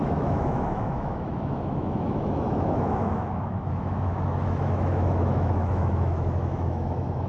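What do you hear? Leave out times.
Road traffic noise: a steady outdoor roar of passing vehicles.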